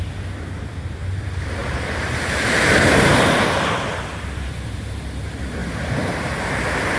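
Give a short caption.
Small waves on a calm sea breaking and washing up a sandy beach.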